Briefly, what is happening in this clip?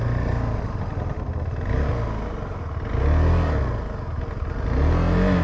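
KTM 390 Adventure's single-cylinder engine under riding load, revving up and down with the throttle.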